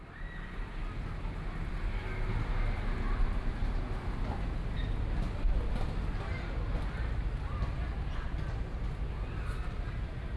Play sound, Zoom H4n+ Soundman OKM II